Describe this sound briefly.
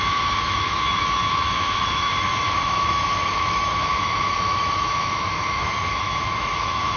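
B-52H bomber's eight Pratt & Whitney TF33 turbofan engines running at low power on the ground, a steady high-pitched jet whine over a low rumble.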